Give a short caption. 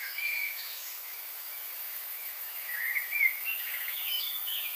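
Small birds chirping and twittering.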